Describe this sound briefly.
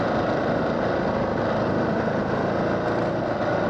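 Motorcycle engine running steadily at road speed, its note holding fairly even, over a steady rush of wind and road noise.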